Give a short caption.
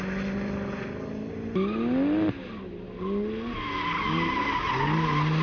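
Drift cars' engines revving up and falling back again and again, with tyres squealing as the cars slide sideways.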